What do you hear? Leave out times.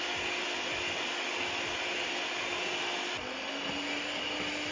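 Electric hand mixer running on high speed, its beaters whipping a batter of margarine, sugar and eggs.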